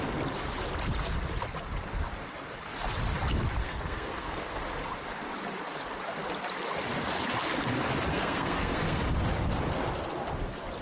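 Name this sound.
waves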